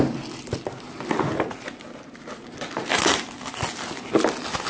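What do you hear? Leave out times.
Thin plastic shrink-wrap being torn and peeled off a cardboard card box, crinkling and crackling unevenly.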